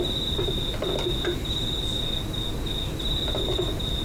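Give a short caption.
A cricket trilling in one high-pitched trill, broken every so often by short gaps, with a few faint clicks from test probes handled on a circuit board.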